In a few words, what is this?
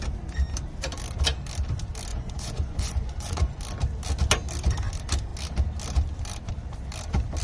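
ratchet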